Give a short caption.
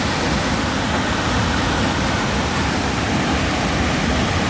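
Steady, loud rushing of a muddy landslide torrent pouring down a stream bed over rocks and boulders.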